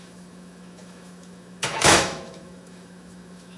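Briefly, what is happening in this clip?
A countertop microwave oven being loaded and set. The covered plastic pot is handled in.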